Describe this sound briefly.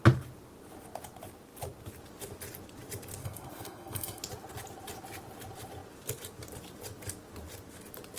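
A plastic syringe being handled by hand.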